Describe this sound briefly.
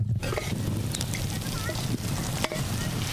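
A hand mixes freshwater snails in their shells with chilli powder on a steel plate, the shells clicking against the metal.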